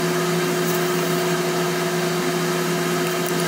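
Steady low electrical mains hum with a faint hiss under it.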